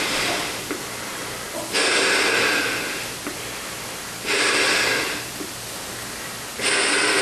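A person breathing through a US M24 aircrew gas mask: four breaths about two and a half seconds apart, each a second-long hiss of air through the mask that fades out.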